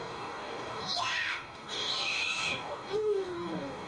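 A young child's voice squealing: a high cry that falls steeply in pitch about a second in, a shrill squeal just after, and a lower drawn-out falling vocal sound near the end.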